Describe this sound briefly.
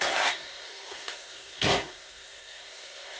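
Electric dog-grooming clippers start up and run with a steady buzz while clipping a freshly blow-dried coat. Three sharp knocks come through.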